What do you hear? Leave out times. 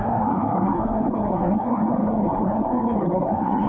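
Muffled underwater noise of churning pond water with a steady low hum, heard by a submerged camera.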